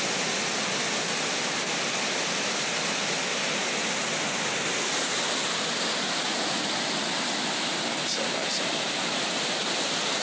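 Ocean surf breaking and washing up the beach, a steady rush with no pauses.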